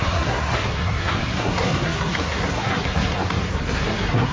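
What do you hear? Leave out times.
Dragon boat gliding on calm water with paddles at rest: a steady rush of water and wind noise on the microphone, with a few faint knocks.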